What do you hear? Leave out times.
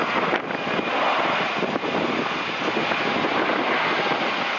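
Jet engine noise of a Boeing 737-800 with CFM56-7B engines on final approach, a steady rushing roar passing low overhead.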